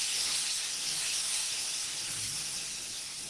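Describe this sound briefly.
Savoury chilra batter sizzling on a hot oiled tawa griddle.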